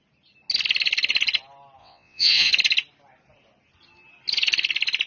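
Female prenjak (prinia) giving its rapid 'ngetir' chattering call. Three fast, dry trills, each about a second long, come with short pauses between them.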